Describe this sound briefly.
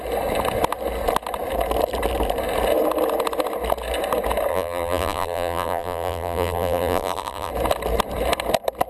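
Single-speed 29er mountain bike rolling along a rough dirt singletrack: a constant rattle and rumble from the tyres and bike jolting over the ground, with many small knocks throughout.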